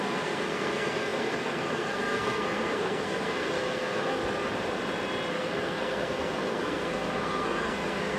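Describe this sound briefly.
Street ambience.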